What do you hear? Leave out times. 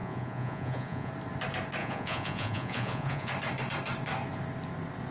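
A cat scratching and shifting in a litter box inside a wire cage: a quick run of scratchy clicks and rattles, with a smaller burst a little later.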